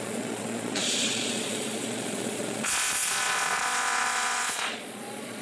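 AC TIG welding arc on aluminum sheet buzzing for about two seconds, with a hiss starting about a second before it. The arc is fusing a built-up filler gob to the upright piece to make a tack weld, and it cuts off suddenly.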